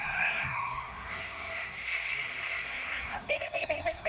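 A child's long, high-pitched drawn-out vocal cry, held for over three seconds and wavering in pitch in its second half. It breaks off near the end, and a second long held cry begins straight after.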